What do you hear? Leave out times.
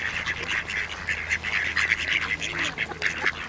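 Waterfowl calling: scattered single calls with pauses between them.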